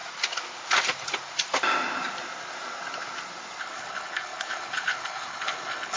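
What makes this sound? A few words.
wire cutters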